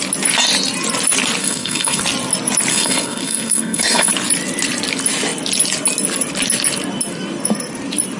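Raw chicken pieces being mixed by hand into a yogurt-and-spice marinade in a stainless-steel bowl: irregular squishing and clicks of meat and hand against the bowl, dying down near the end.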